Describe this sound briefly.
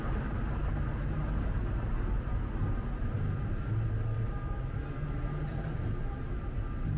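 City street ambience.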